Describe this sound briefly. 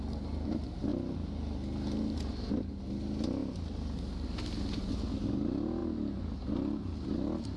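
ATV engine revving up and down again and again as it is ridden.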